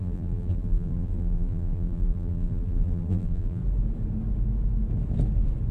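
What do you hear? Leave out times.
Steady low rumble of engine and tyre noise inside a moving car's cabin, with a few short knocks.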